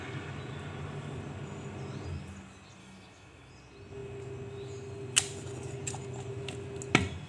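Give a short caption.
A steady mechanical hum with a few sharp clicks and knocks.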